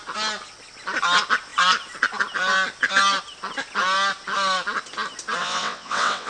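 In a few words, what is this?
goose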